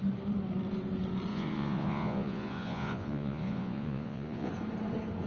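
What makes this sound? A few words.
outboard motor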